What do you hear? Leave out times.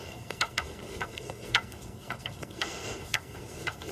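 Irregular small metallic clicks and taps as a brass air-line fitting on a semi truck's suspension air bag is handled and connected.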